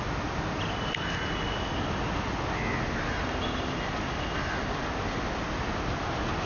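Distant Alco diesel locomotive running as it approaches, a steady low rumble. A single sharp click about a second in stands out above it.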